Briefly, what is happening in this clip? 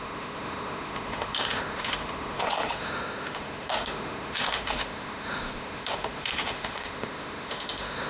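Computer keyboard keys clicking faintly in short, irregular runs of keystrokes as code is typed.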